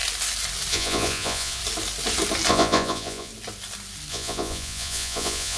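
Shredded cabbage, leeks and carrot sizzling in hot oil in a metal pan while a spatula stirs and turns them, scraping against the pan in irregular strokes, loudest in a quick flurry about two and a half seconds in.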